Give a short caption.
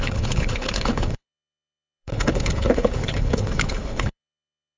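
Small clicks, taps and rubbing as aluminium foil tape on a model aircraft fuselage is worked down by hand with a thin tool.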